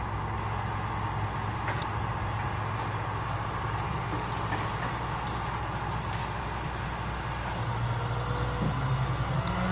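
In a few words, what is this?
traffic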